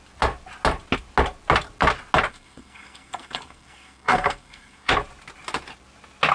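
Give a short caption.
Hammer knocking, sharp separate blows: a quick run of about seven.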